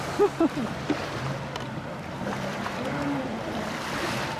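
Jet ski engine running at low speed, a steady drone with water and wind noise over it. About half a second in come two short, loud sounds that fall in pitch, like brief vocal cries.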